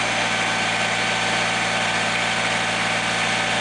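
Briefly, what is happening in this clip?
Kubota compact tractor's diesel engine running steadily.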